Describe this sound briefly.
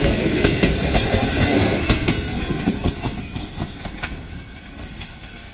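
Passenger train coaches rolling past close by, wheels clicking over the rail joints in a steady clatter.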